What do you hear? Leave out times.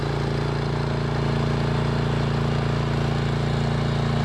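Tracmaster 740 two-wheel tractor's petrol engine running at a steady speed, driving a 75 cm power harrow through the soil, with a constant engine note that grows slightly louder.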